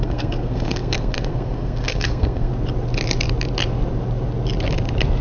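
Fresh celery leaves and stalks being snapped and torn into small pieces by hand: crisp snaps and crunches that come in short clusters about a second apart.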